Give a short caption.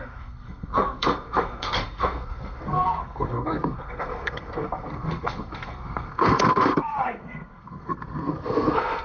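Airsoft game sounds: a busy run of sharp clicks and knocks from gear and movement.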